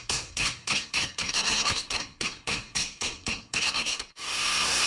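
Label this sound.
metal file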